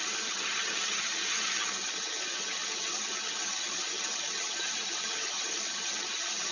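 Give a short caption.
Abrasive media blaster in a blast cabinet hissing steadily as it strips a metal toy car body, with a steady hum underneath.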